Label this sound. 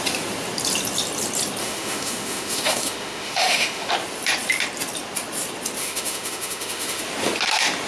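water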